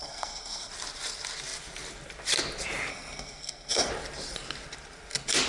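Three sharp snaps about a second and a half apart, the last the loudest, as a folding knife blade pops through material in a cutting test.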